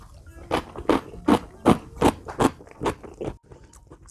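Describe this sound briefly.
Close-miked eating: thin wheat noodles are slurped from a bowl of pig's trotter soup.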